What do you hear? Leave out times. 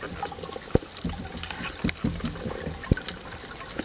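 Underwater sound of a speared fish being handled on a speargun shaft.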